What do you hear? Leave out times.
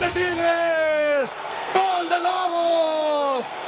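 A Spanish-language TV football commentator's goal cry.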